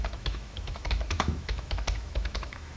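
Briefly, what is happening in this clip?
Typing on a computer keyboard: a steady run of irregular key clicks.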